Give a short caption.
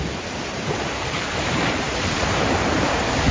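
Small waves breaking and washing up onto a sandy beach, a steady rush of surf.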